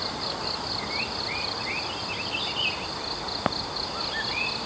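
Insects trilling steadily in a fast pulsing high band, with many short bird chirps that rise and fall, and one sharp click about three and a half seconds in.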